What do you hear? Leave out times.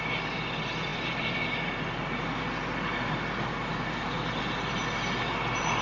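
Diesel shunting locomotive's engine running steadily at a steady drone.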